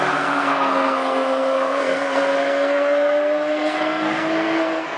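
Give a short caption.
High-performance car engines accelerating hard past a racetrack, the revs climbing and dropping again and again through gear changes over several passes.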